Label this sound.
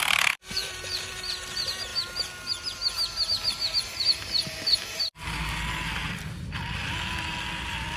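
chick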